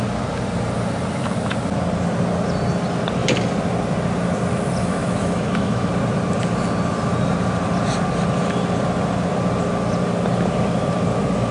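A steady low engine drone runs throughout, with one sharp click about three and a half seconds in, from a putter striking a golf ball.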